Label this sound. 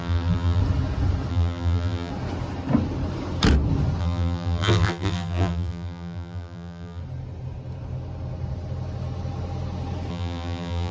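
compartment door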